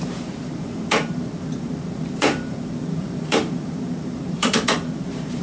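Slit lamp's rotary power and light-intensity knob clicking as it is turned: three single clicks about a second apart, then three quick clicks in a row near the end, over a steady low hum.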